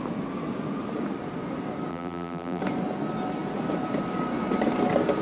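Railway station concourse ambience: a steady low rumble with a thin, steady high whine that comes in near the start, a second, lower tone joining about halfway, and a few sharp clicks. The sound grows slightly louder toward the end.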